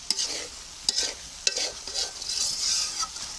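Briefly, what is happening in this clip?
Chicken sizzling in oil in a kadai as a metal spatula stirs and scrapes it against the pan, with irregular scrapes and clinks over the steady sizzle.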